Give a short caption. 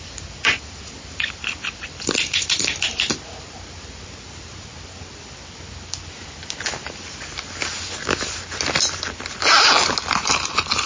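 Small plastic cosmetic bottles and lip-gloss tubes handled close to the microphone: caps twisted off and clicked, applicator wands drawn out, giving scattered clicks and short scraping rustles in three busier spells.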